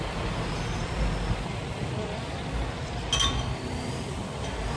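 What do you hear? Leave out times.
Steady low rumble of wind and street traffic, with the faint, wavering whine of a Hubsan H501S quadcopter's brushless motors in flight overhead.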